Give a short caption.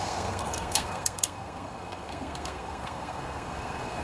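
Scattered light metallic clicks and clinks from hand tools working the valve train of a Honda GCV190 engine: slip-joint pliers on the intake rocker arm's adjusting nut and a steel feeler gauge blade sliding in to set the valve clearance. A steady background hum runs underneath.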